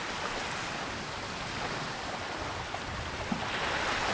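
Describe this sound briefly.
Small waves washing in over a sandy beach.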